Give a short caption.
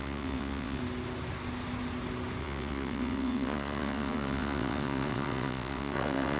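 Diesel engine of a 2003 International 7600 rollback truck idling with a steady droning hum.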